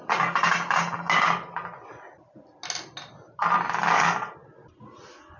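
Small parts, wires and a roll of solder being handled on a wooden workbench: scraping and clinking in a few short spells, the longest in the first two seconds.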